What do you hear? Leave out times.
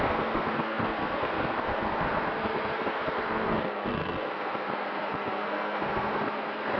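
Onboard sound of a radio-controlled Cessna 188 model in flight: its motor running under heavy wind rush on the mounted camera's microphone.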